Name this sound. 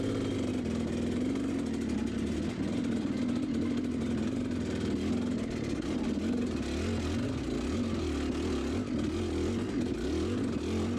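motorcycle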